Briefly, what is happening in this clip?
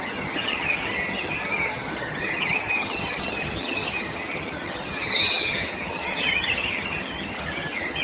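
European goldfinches twittering and chirping: a busy, continuous run of short high calls over a steady background hiss.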